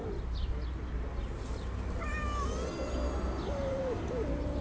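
Cat calls: a drawn-out low yowl falls away just at the start, then short meows about four seconds in.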